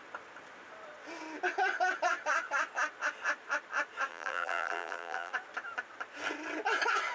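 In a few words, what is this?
laughter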